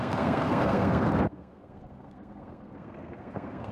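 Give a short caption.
Tyre and road noise of the all-electric Skoda Enyaq RS iV driving on a dirt and gravel track, with no engine note. A rushing noise grows louder as the car comes close, several times over, each time cutting off suddenly.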